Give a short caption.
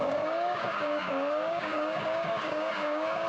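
Car engines revving hard with tires squealing, as in burnouts. The first clip holds a steadily climbing rev.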